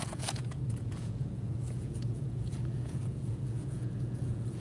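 Steady low background hum, with faint rustling and ticks of a torn foil card-pack wrapper and trading cards being handled, mostly in the first half second.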